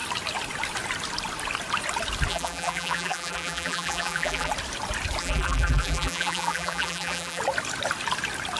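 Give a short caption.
A faint, steady hiss like trickling water, with a few brief low rumbles.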